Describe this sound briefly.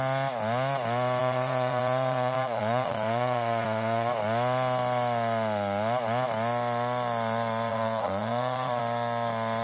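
Chainsaw ripping lengthwise through a mango log to cut planks, running at high revs the whole time, its engine note dipping and recovering over and over as it works under the load of the cut.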